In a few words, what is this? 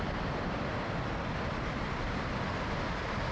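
waterfall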